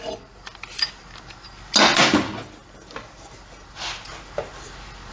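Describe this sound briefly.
Blade being taken off a walk-behind mower's deck: a few short noisy bursts of tool work at the blade bolt.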